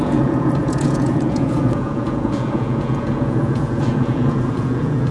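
Steady low hum of a running wood pellet smoker, with a few faint light knocks as raw chuck roasts are laid on its metal grate.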